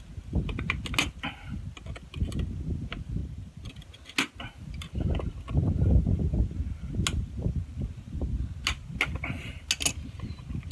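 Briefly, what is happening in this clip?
Tongue-and-groove pliers and a pool backwash valve's plunger rod being worked to free a stuck cotter pin: about six sharp clicks spread out, over low scuffing and handling noise.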